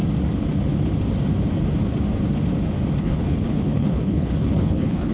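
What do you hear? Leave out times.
Steady low rumble of an airliner's engines and rushing air, heard from inside the passenger cabin during the approach to land.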